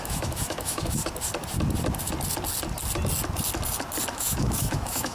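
Trigger spray bottle of homemade soapy water squirted rapidly, a quick run of short spritzes several a second, wetting a plugged tire's tread to check the plug for leaks.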